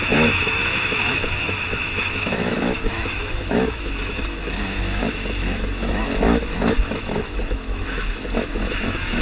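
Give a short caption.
KTM 250 XC-W two-stroke dirt bike engine running at low speed.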